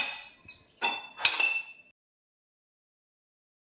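Stainless steel tumblers clinking against one another as they are lifted from a stack, three ringing metallic clinks in the first two seconds.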